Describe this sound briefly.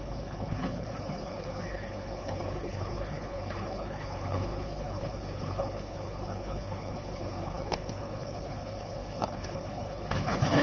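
JCB 3DX backhoe loader's diesel engine running steadily while loading a tractor trailer.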